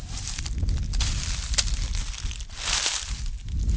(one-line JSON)
{"title": "a walk in the woods", "date": "1999-09-18 17:42:00", "latitude": "42.84", "longitude": "13.75", "altitude": "240", "timezone": "Europe/Rome"}